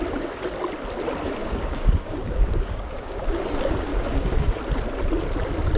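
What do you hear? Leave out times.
Low-water river current running steadily, a constant rush of flowing water.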